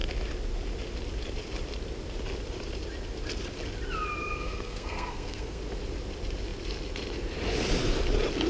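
Footsteps crunching through dry leaf litter and brush, growing louder near the end, with a sharp snap about half a second before the end. Around the middle, a faint distant animal call: two short, even-pitched tones.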